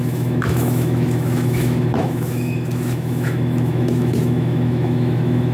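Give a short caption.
Hands kneading bread dough in a plastic basin.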